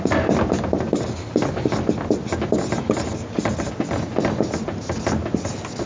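Marker writing on a whiteboard: a faint, irregular run of short taps and scratches, a few each second, as the letters are stroked out.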